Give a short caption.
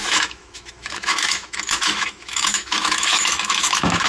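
Metal washers clinking and jingling as a hand rummages through a plastic parts-organizer drawer full of them, in bursts of rattling with short pauses.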